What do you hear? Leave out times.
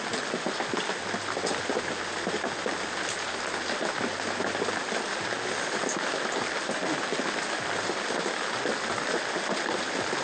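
Heavy rain falling steadily on the fabric of an inflatable air shelter tent, heard from inside as a dense, unbroken patter.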